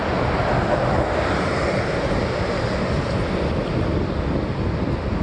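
Wind buffeting the microphone, a steady rough rumble, swelling for a couple of seconds about half a second in.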